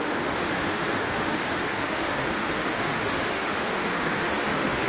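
Steady rush of fast-flowing water from a river running high after rising.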